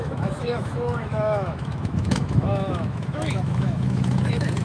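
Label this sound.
voices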